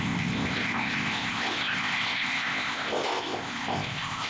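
Sweet potato chunks sizzling and crackling in hot frying oil as they are turned with a metal slotted skimmer, with a few short clinks of the skimmer against the pan, the clearest about three seconds in.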